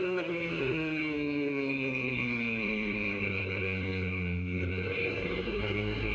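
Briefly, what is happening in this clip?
YCF 125cc four-stroke pit bike engine heard from on the bike at full throttle round a track. The revs climb and drop again and again: short sudden drops as it changes gear, and longer falls as it slows for corners.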